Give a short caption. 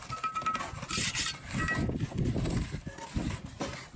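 Steel trowel scraping and spreading cement mortar on concrete blocks.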